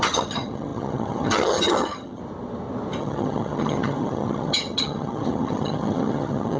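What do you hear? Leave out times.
Metal dumbbell plates clinking and knocking together in three short clusters.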